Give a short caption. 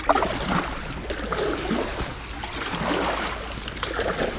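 Kayak paddle strokes: the blades dip and pull through shallow, lily-pad-covered water again and again, with splashing and trickling off the blades, ending in a short knock.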